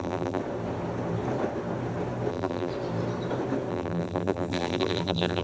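LG Direct Drive front-loading washing machine tumbling a wash load: the drum turns and the clothes drop and rustle inside it, over the direct-drive motor's low hum.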